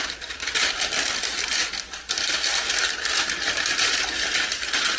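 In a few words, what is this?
wrapping paper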